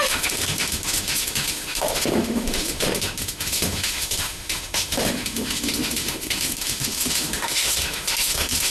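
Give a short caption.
Pug puppy vocalizing now and then as it plays with a flat mop, while the mop head scrapes and knocks over a wooden floor.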